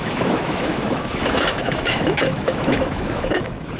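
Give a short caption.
Wood fire crackling in a small camp fire stove, with irregular sharp pops over a steady rush of wind on the microphone.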